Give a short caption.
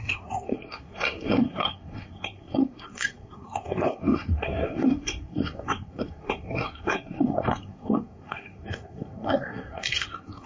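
Close-miked chewing and biting of shahi jilapi, a syrup-soaked fried sweet: irregular crunches and wet mouth clicks.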